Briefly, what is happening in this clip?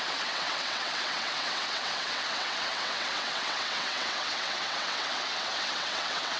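Steady rushing of many waterfalls pouring down a cliff face.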